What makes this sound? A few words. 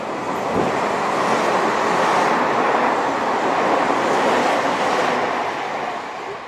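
train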